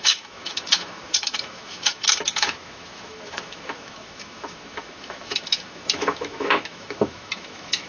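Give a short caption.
Clicks, taps and scraping of a flashlight and an offset rail mount being handled and fitted together by hand. The sound comes in several bursts of rattling clicks.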